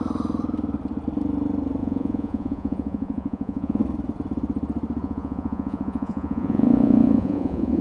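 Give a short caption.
Motorcycle engine running at low revs while the bike rolls slowly in traffic.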